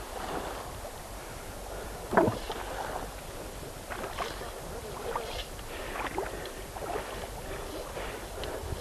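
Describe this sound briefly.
Someone wading through a shallow, pebbly stream.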